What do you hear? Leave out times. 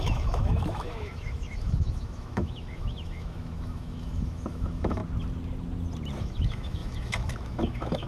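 A small paddled boat on the water: paddle strokes and water sloshing, with a few sharp knocks of the paddle or gear against the hull.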